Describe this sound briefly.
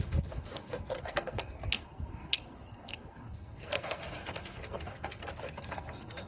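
Windfall apples and plums tumbling out of plastic buckets onto a mulch-covered garden bed.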